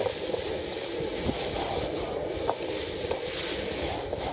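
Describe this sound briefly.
Chicken strips sizzling and frying in a carbon steel wok while a metal Chinese ladle stirs them. The ladle scrapes and clanks against the wok in irregular sharp knocks, in a few quick runs.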